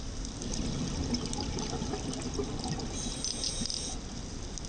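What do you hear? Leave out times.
Underwater sound of a scuba diver breathing through a regulator: a steady wash of bubbling water.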